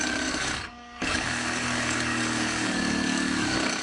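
A small 12-volt cordless saw cutting through a metal pump casting held in a vise. The motor stops briefly about a second in, then starts cutting again, and its pitch shifts partway through as the load changes.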